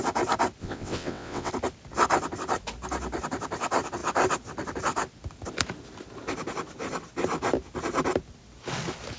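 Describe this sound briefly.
Steel medium italic nib of a Conid Bulkfiller Regular fountain pen scratching faintly across paper as it writes, in clusters of short strokes with brief pauses between words. The nib is a sharp italic grind that gives noticeable feedback.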